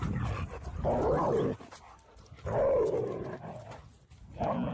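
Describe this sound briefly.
Several dogs growling and barking in a rough scuffle at close range, in four loud outbursts.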